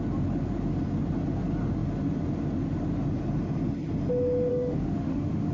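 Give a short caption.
Steady low rumble of an airliner cabin at cruising altitude: jet engine and airflow noise.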